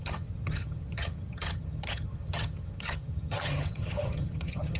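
Wooden pepper mill being twisted, grinding peppercorns in a rhythmic series of about seven short crunching strokes, roughly two a second. About three and a half seconds in, this gives way to a softer rustling with scattered small clicks.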